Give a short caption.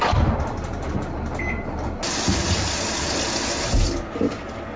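A run of kitchen work: a brief hiss of running water.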